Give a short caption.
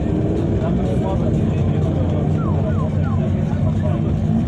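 A turbocharged Daewoo Tico and a Peugeot 106 drag racing. Both engines are revved while staged at the line.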